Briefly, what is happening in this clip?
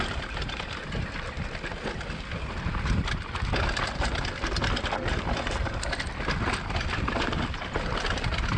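Mountain bike riding fast down a rough dirt forest trail, heard from an action camera mounted on the rider or bike: tyres rumbling over dirt, roots and stones.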